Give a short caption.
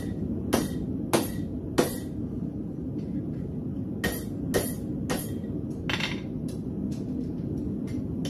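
Hand-hammer blows on hot steel against an anvil, as a split railroad spike is hammered open into a cross.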